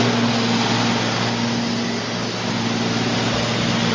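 Neato XV-11 robotic vacuum cleaner running: a steady motor hum from its suction fan and brush, easing slightly about halfway through.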